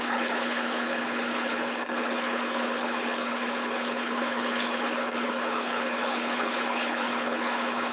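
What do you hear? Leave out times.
A steady, unchanging hum over a constant hiss, with a few faint isolated clicks scattered through it.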